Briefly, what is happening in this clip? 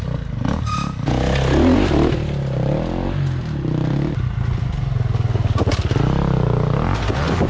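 Enduro motorcycles passing one after another, engines revving hard, their pitch rising and falling as the riders work the throttle.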